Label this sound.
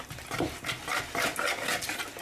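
stirring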